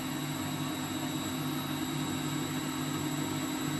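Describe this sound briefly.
Motor of a homemade magnetic heater, spinning neodymium magnets around a copper water pipe, running with a steady whine.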